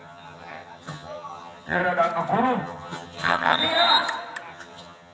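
Men's voices calling out loudly during a volleyball rally, with several sharp smacks of the ball being struck by hand, a few of them close together near the end.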